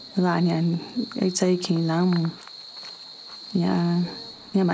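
A woman speaking in short phrases, over a steady high-pitched buzz of insects that goes on under and between her words.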